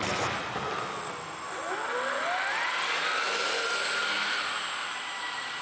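Small electric motor and propeller of an F3P indoor aerobatic model plane, its whine rising in pitch as the throttle opens a little past one and a half seconds in, then holding steady and easing off. A sharp knock about half a second in.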